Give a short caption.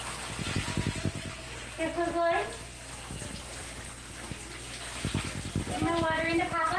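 Garden hose spraying water onto a dog and the wet patio, a steady hiss with some splashing.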